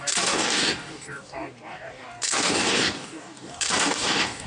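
M1918 Browning Automatic Rifle in .30-06 firing full auto in three short bursts, the second and third coming about two and a second and a half apart, each a quick run of shots.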